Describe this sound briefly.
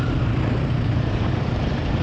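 ATV engine running under throttle while riding, heard up close from the machine, its note shifting a little as the throttle changes.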